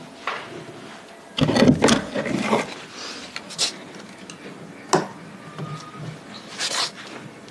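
Wooden stick and blocks knocking and scraping against each other and the rope lashing while the rope that stretches a hide drumhead over a wooden barrel drum is twisted tight. The loudest is a quick cluster of knocks about one and a half seconds in, with a single sharp knock about four and a half seconds in.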